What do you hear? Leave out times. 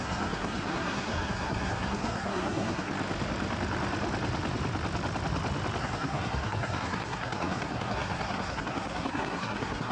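Bell UH-1 Huey helicopter running on the ground with its rotor turning: a steady turbine and rotor noise with a rapid, even beat from the blades.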